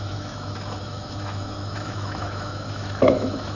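Water pouring steadily from a plastic jug into a pot of pasta in tomato sauce. A brief louder sound comes about three seconds in.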